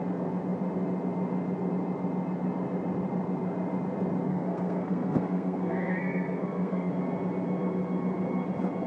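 4000-series electric train standing at the platform, its onboard equipment giving off a steady low hum with a faint higher whine above it. A brief high blip about six seconds in.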